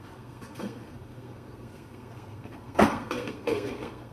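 Kitchen cupboard being rummaged through: a sharp knock about three seconds in, then a second of clattering items and another knock near the end, over a steady low hum.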